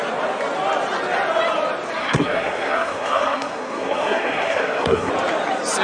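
Two steel-tip darts striking a Winmau bristle dartboard, each a single sharp thud, about two and a half seconds apart, over the steady murmur of an arena crowd.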